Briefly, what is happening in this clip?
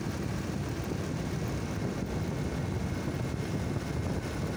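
Motorcycle riding at steady speed: engine and road noise heard from the rider's seat, mixed with wind rushing over the microphone, with a faint steady engine whine above it.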